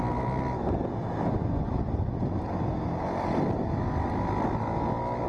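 Dirt bike engine running steadily while being ridden.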